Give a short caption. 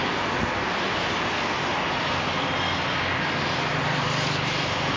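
Steady roar of heavy highway traffic heard from a moving bicycle.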